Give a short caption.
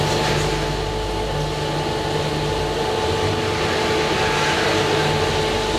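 SMW traction elevator car travelling between floors, heard from inside the car: a steady hum with a constant whine over a low rumbling rush.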